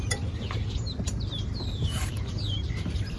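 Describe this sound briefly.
Songbirds chirping throughout over a steady low rumble, with a few sharp clicks and rustles from gear being handled close by.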